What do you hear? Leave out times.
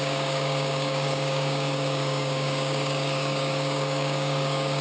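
Metabo angle grinder switched on, spinning up quickly to a steady whine and running at an even pitch.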